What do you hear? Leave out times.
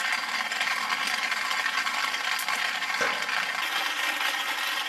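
Scattered clicks and light knocks as coffee beans are handled and loaded into a stainless-steel hand coffee grinder.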